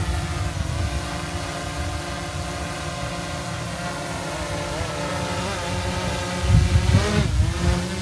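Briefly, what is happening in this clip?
DJI Air 3 quadcopter's propellers whining in flight.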